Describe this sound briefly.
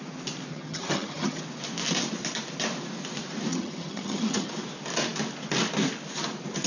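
A cardboard box being opened: irregular scrapes, rustles and clicks as packing tape is cut with a box cutter and the cardboard flaps and inserts are handled.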